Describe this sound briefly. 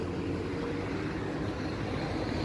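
71-605 (KTM-5M3) tram pulling away from the stop and running off along the rails, its sound slowly fading as it recedes.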